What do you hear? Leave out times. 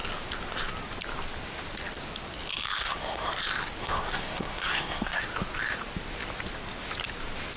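A person biting and chewing food, with irregular sharp clicks and short bursts of noise.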